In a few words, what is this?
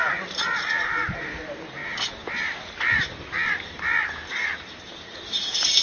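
crow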